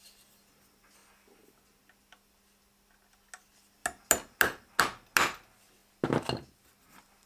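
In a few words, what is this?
hammer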